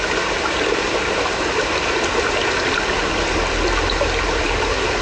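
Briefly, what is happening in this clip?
Shallow rocky stream flowing steadily over stones, with many small splashes.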